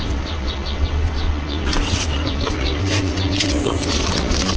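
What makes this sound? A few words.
insect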